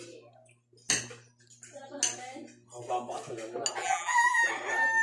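A metal spoon and fork clink sharply against a plate twice. Near the end a rooster crows once.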